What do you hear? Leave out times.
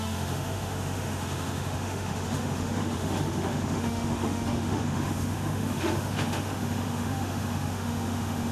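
Diesel engine of heavy earthmoving machinery running steadily.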